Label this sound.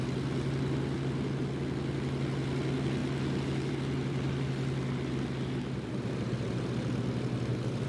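aircraft engine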